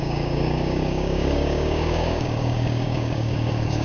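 Single-cylinder four-stroke 125 cc Yamaha motorcycle engine running steadily under way at low speed on a rough dirt track, heard from the rider's own bike; its note changes about two and a half seconds in.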